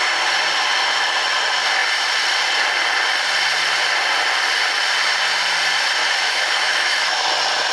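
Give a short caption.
Compressed air at 100 PSI blasting through a DIY 3D-printed air turbine as it spins.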